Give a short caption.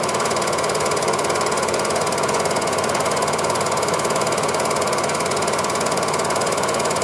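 Cine film projector running: a steady, even mechanical clatter from its film-advance mechanism, unchanging throughout.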